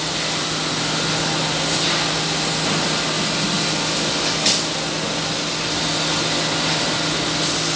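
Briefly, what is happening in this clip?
CNC wood-turning lathe running while it machines a wooden leg: a steady motor hum with a constant hiss of cutting. Several stretches of louder, higher hiss and a couple of sharp clicks come through it.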